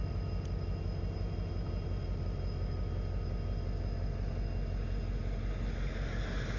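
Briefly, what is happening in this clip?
EMD SD70M diesel-electric locomotive's two-stroke V16 engine running with a steady, loud low rumble.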